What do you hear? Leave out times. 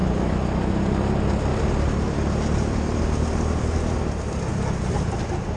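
Rental go-kart engine running hard as the kart laps, heard close from a helmet-mounted camera, its note rising and falling a little with the throttle through the corners.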